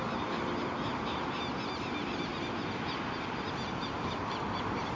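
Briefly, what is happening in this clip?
Outdoor ambience of many birds chirping over a steady wash of road traffic noise.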